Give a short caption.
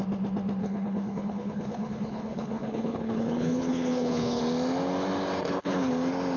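Turbocharged diesel engine of a Case IH MX285 Pro Stock pulling tractor running at steady high revs.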